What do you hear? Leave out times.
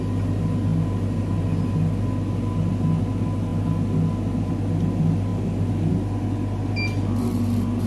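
Steady machine hum from a Cornley K-Lite 3 electrolyte analyzer running a QC sample measurement.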